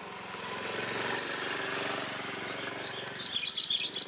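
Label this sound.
engine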